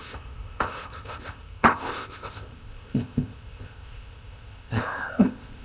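Chalk scratching on a blackboard in three short strokes over the first two and a half seconds, over a steady low hum. A brief voice sound comes about five seconds in.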